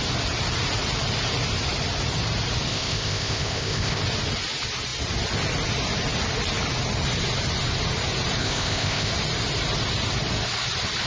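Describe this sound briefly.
Floodwater released through the Sriram Sagar dam's spillway gates, rushing and crashing over boulders below the dam in a loud, steady, deep roar. The roar eases briefly a few times.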